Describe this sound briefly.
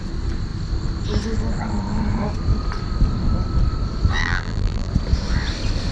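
Morning outdoor ambience: a steady high-pitched insect drone, with a few short bird calls breaking in now and then.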